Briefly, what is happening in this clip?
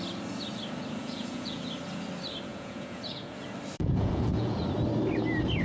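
Small birds chirping repeatedly in the background over a quiet outdoor hum.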